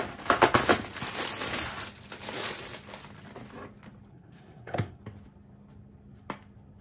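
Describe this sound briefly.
A single knock.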